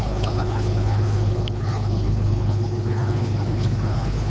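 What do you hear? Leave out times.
A tour boat's engine running steadily under way, a continuous low hum.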